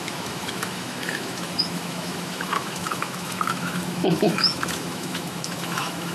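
Puppy chewing on something hard held in its mouth: scattered small crunches and clicks, with two louder crunches a little past the middle.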